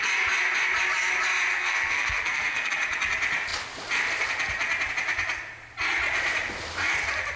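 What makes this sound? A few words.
duck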